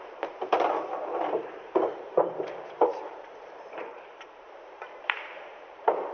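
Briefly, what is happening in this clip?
Pool balls clacking on a pool table: the cue tip striking the cue ball and phenolic balls knocking together and off the cushions, heard as sharp clicks spread through.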